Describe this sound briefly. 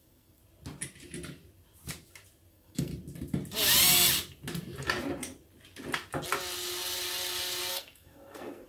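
Cordless impact driver driving the screws back into an air stapler's top cap, run in about a dozen short bursts with pauses between them. Some bursts carry a steady or rising motor whine, others are harsher full-range bursts.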